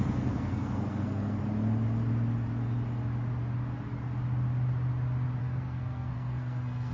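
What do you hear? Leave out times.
Road traffic: car engines passing and pulling away.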